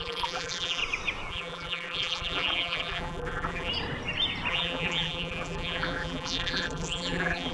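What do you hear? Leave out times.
Outdoor bird chorus: many songbirds chirping and trilling at once.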